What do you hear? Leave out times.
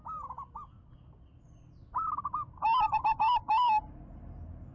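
Zebra doves (perkutut) cooing.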